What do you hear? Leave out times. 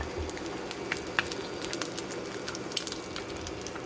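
Eggs frying in a stainless steel pan: a steady sizzle with frequent small pops and crackles.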